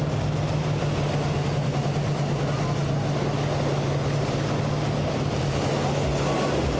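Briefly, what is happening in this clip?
Motorboat engines running with a steady low drone as boats power through rough inlet water, with the splash of waves and hull wash and wind buffeting the microphone.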